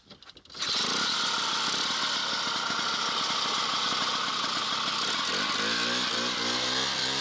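Two-stroke snowmobile engine starting up loud about half a second in and running hard at full throttle, its pitch climbing near the end as it speeds up.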